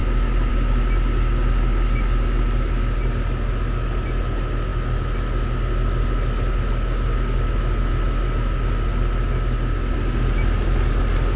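Outdoor air-conditioning condenser unit running with a steady low hum and a thin steady whine, with a faint high tick about once a second.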